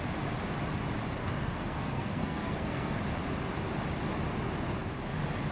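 Steady wind noise on the microphone over a low, even drone of distant engines.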